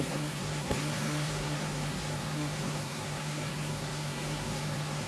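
Steady electrical mains hum with a faint hiss, and one sharp click about half a second in.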